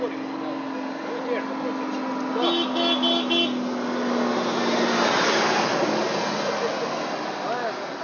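A vehicle horn gives four quick beeps about two and a half seconds in, over a steady low hum and faint background voices. A broad rushing noise swells after the halfway point.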